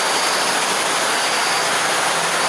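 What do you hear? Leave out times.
Steady tropical dusk ambience.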